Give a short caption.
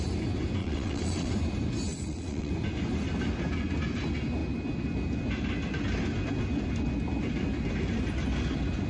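Freight train of covered hoppers, center-beam flatcars and autoracks rolling past: a steady rumble with the wheels clacking over the rail joints.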